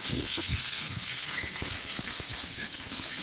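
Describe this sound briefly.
Compressed-air blow gun hissing loudly and continuously as it blows dust out of a motorcycle's pleated paper air filter element, the hiss surging and easing as the nozzle is moved across the pleats.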